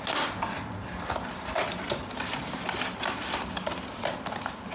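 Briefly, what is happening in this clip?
A small cardboard product box and its paper inserts being handled and opened by hand: irregular taps, scrapes and rustles.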